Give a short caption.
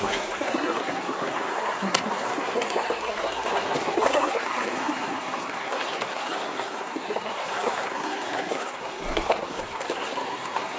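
Steady rush and gurgle of river current flowing around a wading angler's legs in a riffle.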